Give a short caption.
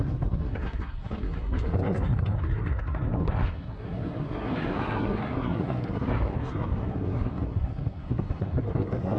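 Wind rushing steadily over the microphone of a paraglider pilot's harness-mounted camera in flight.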